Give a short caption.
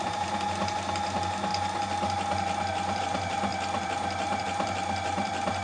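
Reliable Barracuda walking-foot sewing machine running on its electric motor, sewing a long straight stitch through two layers of fabric. It makes a steady motor whine with fast, even ticking from the needle and feed mechanism.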